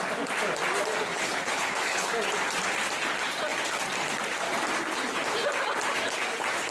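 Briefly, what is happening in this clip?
Audience applauding steadily after a violin and piano performance ends.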